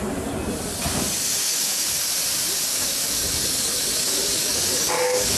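DR class 03 express steam locomotive 03 1010 venting steam: a loud, steady hiss that sets in about a second in.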